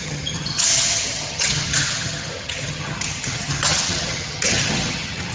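Basketball bouncing on a gym court, about seven sharp, irregularly spaced bounces that echo in the hall, over a background of voices.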